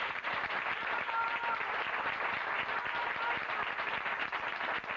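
Audience applauding a flamenco dance number, dense clapping that cuts off abruptly near the end.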